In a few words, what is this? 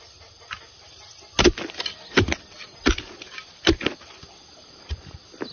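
digging tool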